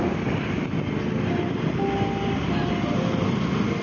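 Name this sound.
wind and traffic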